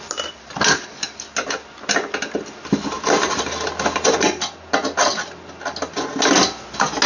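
Screwdriver and small metal screws clicking and ticking irregularly as the screws holding a circuit board are undone.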